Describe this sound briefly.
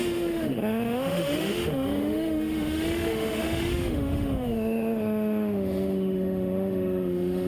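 Snowmobile engine under way, its pitch rising and falling again and again as the throttle is opened and eased across the snow.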